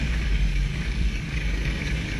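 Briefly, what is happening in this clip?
Onboard sound of a racing kart's engine running at speed, with heavy wind buffeting on the microphone.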